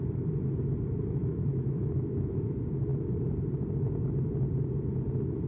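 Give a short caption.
Steady, loud cabin noise of an Airbus A220-300 in flight, heard from a window seat: the rumble of its Pratt & Whitney PW1500G geared turbofans and the air rushing past the fuselage, with a faint high whine.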